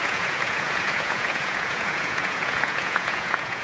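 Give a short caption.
Large concert-hall audience applauding steadily. The applause fades somewhat.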